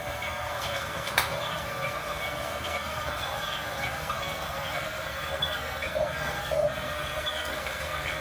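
Huina 1569 RC bulldozer running, its small electric drive motors and gears whirring steadily with a faint regular ticking as it moves on sand. A sharp click about a second in and two louder scrapes near six seconds in.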